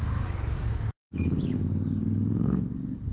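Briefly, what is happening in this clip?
Royal Enfield Super Meteor 650 parallel-twin engine through a Rhino Racing aftermarket exhaust, revving up several times as the motorcycle accelerates away.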